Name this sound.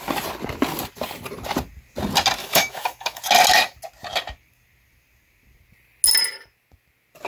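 model kit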